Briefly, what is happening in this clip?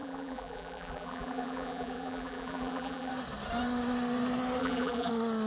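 Ford Fiesta rally car accelerating towards the listener and past.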